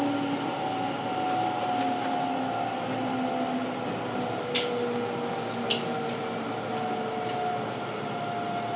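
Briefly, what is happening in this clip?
Tokyo Metro 10000 series train heard from on board, its traction motors whining in a slowly falling pitch over the rumble of the wheels on the rails as the train slows for the next station.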